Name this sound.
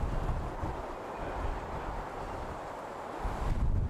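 wind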